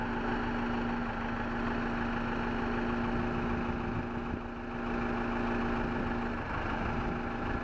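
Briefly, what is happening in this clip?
The 1999 SkyTrak 10054 telehandler's engine running as the machine drives and steers.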